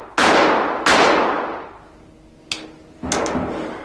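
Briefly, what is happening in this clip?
Revolver shots on a police firing range.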